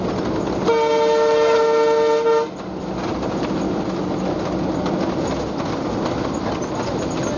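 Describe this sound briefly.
Alco WDM-3D diesel locomotive's horn heard from inside the cab at speed, over the steady running noise of the diesel engine and wheels on track.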